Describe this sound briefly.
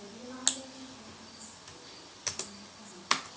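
Computer mouse and keyboard clicks.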